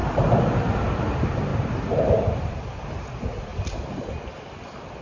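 A low rumble that swells and then fades over about four seconds, with a single sharp click near the end.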